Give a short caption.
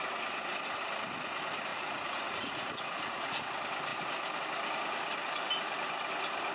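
A tractor engine running steadily while it pulls a Kartar straw baler that is picking up paddy straw.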